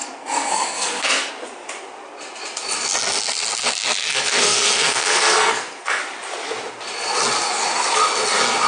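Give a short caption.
Homemade drawknife, its blade made from old planer blades, shaving a fresh wooden pole in a series of pulling strokes.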